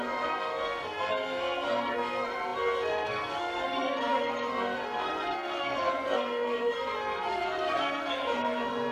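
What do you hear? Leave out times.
Church bells being rung full circle in changes, a steady stream of strikes one bell after another in shifting descending sequences, heard from the ringing chamber below the bells.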